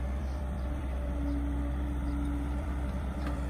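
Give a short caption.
Caterpillar E120B tracked excavator's diesel engine running steadily under load as the boom and bucket work.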